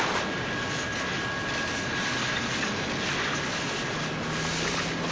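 Double-stack container well cars of a freight train rolling past close by: a loud, steady rush of steel wheels on rail, with a thin high tone held throughout.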